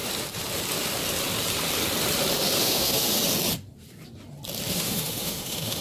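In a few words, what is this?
scraping tool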